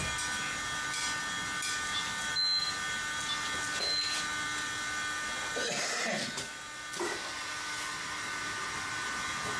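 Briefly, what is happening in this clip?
JetCat P100 model jet turbine in a scale Boeing 777's engine nacelle going through a ground start. After a few clicks and knocks.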